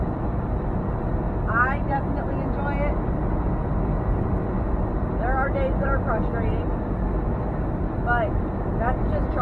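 Steady engine and road noise of a semi truck heard from inside the cab at highway speed, with a voice speaking briefly a few times over it.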